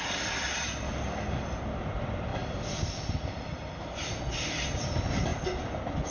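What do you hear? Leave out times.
Class 43 HST diesel train running on curved track, its engine rumbling under high-pitched wheel-flange squeal and the click of wheels over rail joints.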